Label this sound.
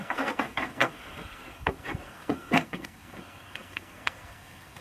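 car battery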